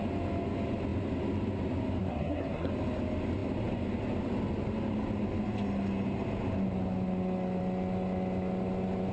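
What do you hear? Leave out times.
BMW M3 E36's 3.0-litre straight-six under hard track driving, heard from inside the cabin.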